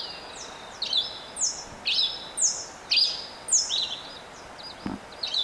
Purmamarca, Jujuy, Argentina - Buenos Días
Roland r26 xy+omni